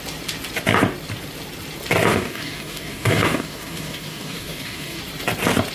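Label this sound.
knife chopping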